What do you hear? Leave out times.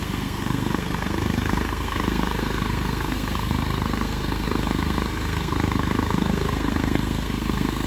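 Air ambulance helicopter sitting on the ground with its engines running: a steady turbine and rotor sound that holds level throughout.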